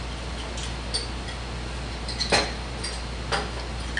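A few faint, light clicks of glass test tubes being handled in a glass beaker, spread over the few seconds, the clearest about halfway through, over a steady low hum.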